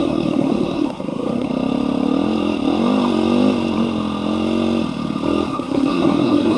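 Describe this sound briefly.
Dirt bike engine being ridden hard, revving up and down over and over as the throttle opens and closes.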